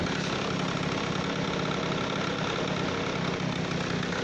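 Suzuki RC80 motorcycle engine running steadily at low speed with a fast, even pulsing.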